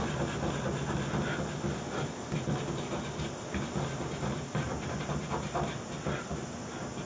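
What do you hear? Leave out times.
Fingertip rubbing in quick short strokes on paper laid over inked plexiglass, a faint scratchy brushing, pressing ink through to the front of the sheet for shading.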